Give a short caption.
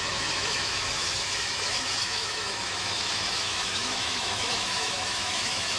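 Steam rotary snowplough Xrot 9213 at work, its steam engine driving the front rotor: a steady loud hiss and rush of steam and thrown snow over a low mechanical hum.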